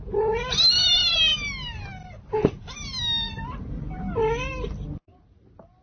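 White kitten meowing loudly and insistently: five high-pitched meows, the second one long and drawn out, ending about a second and a half before the end.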